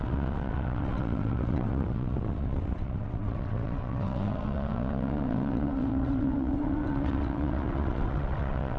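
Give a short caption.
Super Soco TC Max electric motorcycle on the move: steady wind and road noise.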